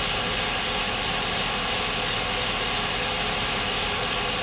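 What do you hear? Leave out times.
Farm machinery running steadily.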